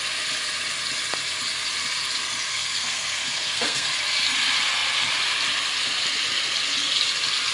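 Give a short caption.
Marinated chicken pieces sizzling in hot butter and oil in a nonstick frying pan as they are laid in one by one.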